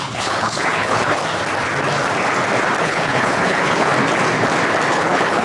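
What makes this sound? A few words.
crowd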